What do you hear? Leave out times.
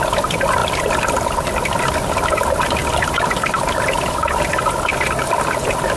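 River water flowing with a steady trickling, babbling sound.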